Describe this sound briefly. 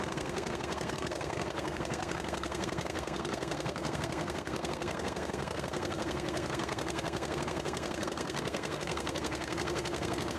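Orsi Argo hot bulb tractor's single-cylinder two-stroke engine working hard under plough load, its exhaust popping in a rapid, steady beat.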